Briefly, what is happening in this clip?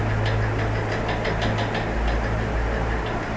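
Scattered light clicks of computer keyboard keys being typed, over a steady low hum and hiss.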